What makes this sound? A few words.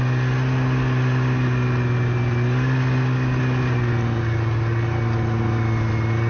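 snowmobile engine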